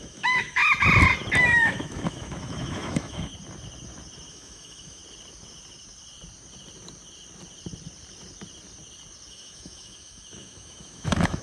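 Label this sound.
junglefowl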